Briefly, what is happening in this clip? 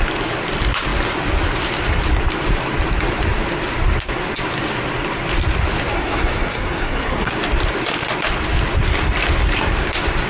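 Plastic bubble-wrap packaging crinkling and rustling as fingers pick at its tape, in scattered small clicks over a steady background.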